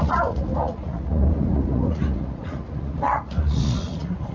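Thunder rumbling low and continuously while a dog gives a few short barks.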